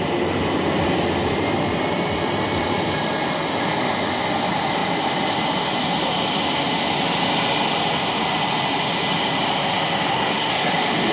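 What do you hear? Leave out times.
F/A-18E/F Super Hornets' twin General Electric F414 turbofans running at taxi power as the jets roll past: a steady high-pitched whine over a rushing roar, wavering slightly in pitch as each jet passes.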